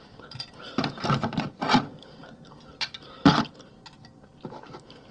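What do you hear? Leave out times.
Hard plastic toy parts clicking and clattering as they are handled and pushed aside.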